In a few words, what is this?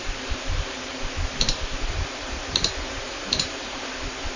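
keyboard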